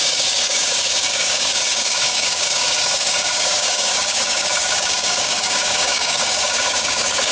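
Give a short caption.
Bench belt sander running with a workpiece held flat against the moving abrasive belt, giving a steady grinding hiss over the motor's hum.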